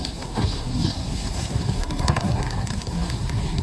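Wind buffeting the microphone on a moving bicycle, over the rolling noise of tyres on a dirt path, with scattered small clicks and rattles from the bike.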